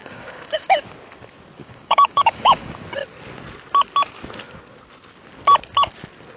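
XP Deus 2 metal detector giving a strong target signal: clusters of short, high beeps, a 'real screamer', as the coil passes over the target in the dug soil.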